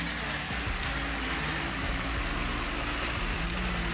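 Diesel engine of a Tata bus running as the bus drives through thick mud and passes close by, a steady low rumble.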